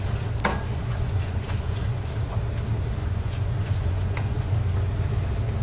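Wooden spoon scraping and knocking against a metal pan as ground meat is stirred, with a few sharp knocks, over a steady low hum.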